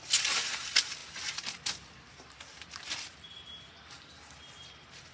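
An Alexandrine parakeet feeding on a heap of green pod-bearing stems: a burst of crackling rustle about half a second in, then a few scattered crunches and clicks as it bites and pulls at the pods.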